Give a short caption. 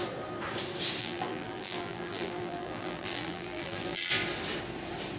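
Steady hum of workshop equipment, with a few short scraping, clinking handling noises from moving about the work.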